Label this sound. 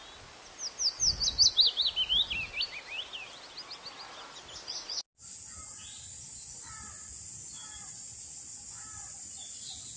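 bird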